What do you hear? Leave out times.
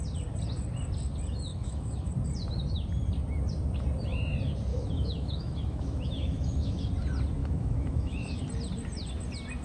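Many wild birds chirping and calling, a dense run of short rising and falling chirps, over a steady low rumble, with a thin high pulsing buzz running under most of it.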